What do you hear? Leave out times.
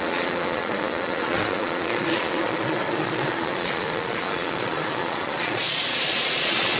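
Shrink-wrapping machine running: a steady loud rattling din from its conveyor and shrink tunnel.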